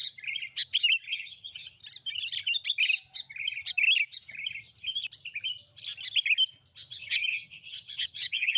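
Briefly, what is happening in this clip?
Sooty-headed bulbul (kutilang) calling in a dense, rapid run of sharp chattering chirps with only brief breaks. It is a lure call recording played to draw wild bulbuls in for trapping.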